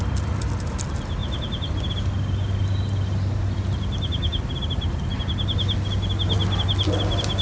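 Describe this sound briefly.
Outdoor park ambience: a steady low rumble.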